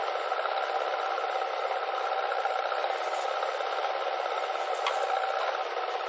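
Diesel engines of a JCB 3DX backhoe loader and a tractor running, a steady rattling drone with no deep bass. There is a faint click about two-thirds of the way through and another near the end.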